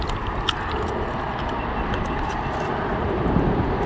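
A steady low rumble of outdoor noise, with a few faint clicks about two-thirds of a second in.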